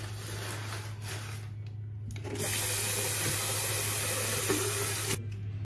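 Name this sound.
water tap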